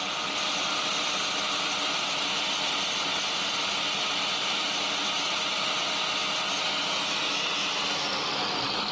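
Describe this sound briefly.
An angle grinder clamped to a lathe's tool post runs steadily, its disc grinding down the protruding edges of flat magnets glued onto an electric motor rotor that turns in the lathe chuck, with the lathe running underneath.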